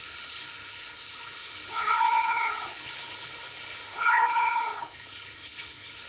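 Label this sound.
cat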